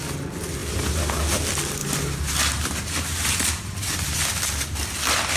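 Bubble wrap crinkling and rustling as hands turn and tear open a bubble-wrapped parcel, in a few short bursts, the loudest near the end.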